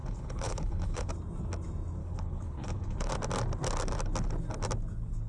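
A car's own engine and road noise heard inside the cabin as a loud, steady low rumble, with a run of sharp clicks and rattles between about a half and four and a half seconds in.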